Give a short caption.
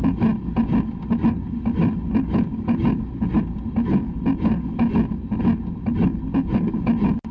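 LMS Black 5 two-cylinder steam locomotive running under steam.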